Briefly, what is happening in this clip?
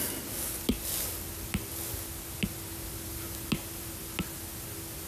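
Stylus tip tapping on a tablet's glass screen: about eight short, sharp taps at uneven intervals, with soft breathing between them and a faint steady hum underneath.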